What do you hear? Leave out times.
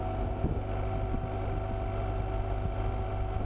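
BMW R1200 GS Adventure boxer-twin engine running at road speed, with wind rush.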